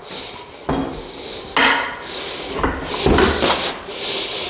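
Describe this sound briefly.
Knocks and clatter as a DeWalt circular saw is set down and positioned on the plywood subfloor.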